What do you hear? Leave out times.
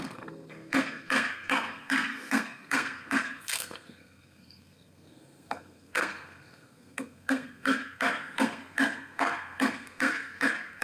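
Stihl chainsaw running at full throttle, its engine pitch dipping and recovering several times as the chain bites into a wooden post.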